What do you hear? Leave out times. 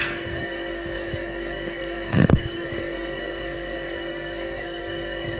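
Refrigerator compressor running with a fairly quiet, steady hum, the sound of a compressor working normally.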